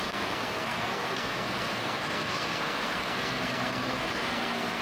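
Steady outdoor background noise, an even rush with no distinct events. A faint low hum joins about three and a half seconds in.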